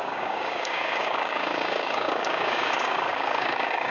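Helicopter hovering overhead: a steady rotor and turbine noise that grows louder about a second in.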